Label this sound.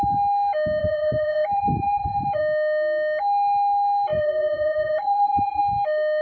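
crossing alarm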